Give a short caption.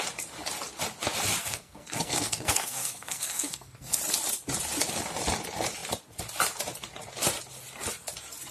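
Plastic packaging crinkling and rustling as a poly mailer bag and bubble wrap are handled and pulled open, in irregular crackly bursts.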